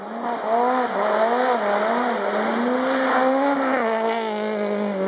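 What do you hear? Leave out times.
Honda Civic rally car engine revving hard as the car approaches and slides past on a snowy stage.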